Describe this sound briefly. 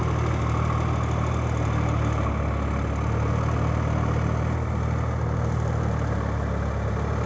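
Sonalika DI 745 III Sikander tractor's 50 hp diesel engine running steadily while it pulls a rotavator through wet paddy mud.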